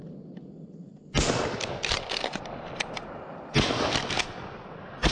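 Shotgun shots: three loud shots, roughly two and a half and one and a half seconds apart, each trailing off in an echo, with several fainter shots cracking in between.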